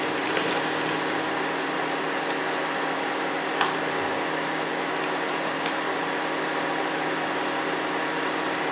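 Steady electric hum and fan noise from an induction cooktop running under a steel pot, with a few light clicks of a steel ladle against the pot, the clearest about three and a half seconds in.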